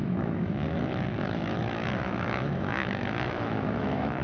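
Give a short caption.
Several racing ATV quads' engines running hard together, their pitch rising and falling continuously as the riders work the throttles.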